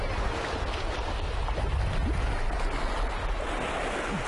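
Wind buffeting the microphone: a steady, rumbling rush with no pauses.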